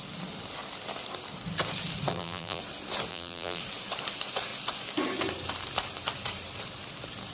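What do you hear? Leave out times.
Eggs frying and sizzling in oil in a non-stick kadhai with a steady hiss, while a silicone spatula stirs and scrambles them.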